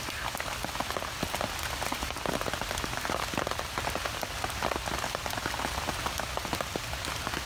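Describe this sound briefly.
Heavy rain pattering on a tarp shelter overhead: a dense, steady patter of sharp, close drops.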